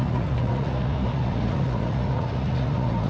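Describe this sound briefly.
Kawasaki Teryx side-by-side's V-twin engine running under way on a dirt trail, heard from the open cab with tyre and wind noise.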